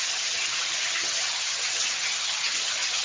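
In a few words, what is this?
trickling water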